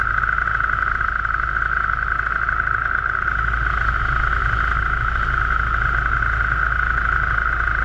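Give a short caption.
Paramotor engine and propeller running steadily in cruising flight, heard from the pilot's head-mounted camera as a constant high drone over a low rumble.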